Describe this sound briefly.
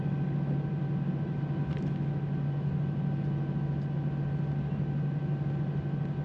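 Steady cabin drone of an Airbus A319 taxiing: a low hum from the engines at taxi power, with several steady tones above it.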